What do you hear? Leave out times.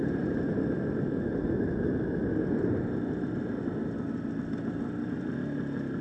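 Jawa motorcycle engine running under way, heard from on the bike.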